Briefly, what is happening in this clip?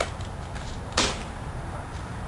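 BB pistol firing.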